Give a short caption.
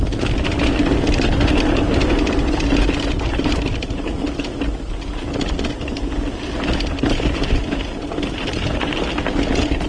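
Mountain bike ridden down a dirt trail: tyres rumbling over rough ground, with the bike rattling and clicking over bumps and a steady buzz running underneath, louder on the rougher stretches.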